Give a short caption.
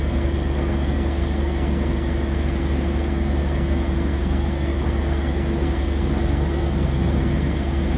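Freight train cars rolling slowly past.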